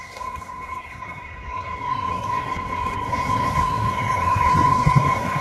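Commuter train approaching with its cab car leading, a low rumble that grows steadily louder from about one and a half seconds in, with a fast low rhythm near the end. Under it, a steady high ringing tone from the level-crossing warning signal.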